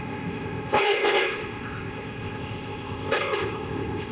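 Vehicle horn honking twice over steady passing traffic: a stuttering run of quick toots about a second in, then a single shorter toot a couple of seconds later.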